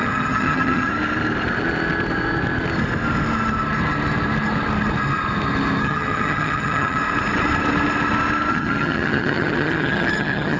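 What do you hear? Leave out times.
ASA Speed Truck's race engine at racing speed, heard from inside the cab, with engine and road noise filling the sound.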